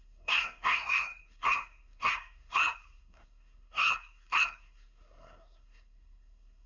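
Black-and-tan puppy barking: eight short, high-pitched barks, six in quick succession and then two more after a brief pause.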